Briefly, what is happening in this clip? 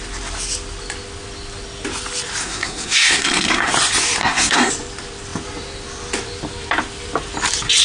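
Paper instruction leaflets being handled, flipped and unfolded, rustling and crinkling in three spells.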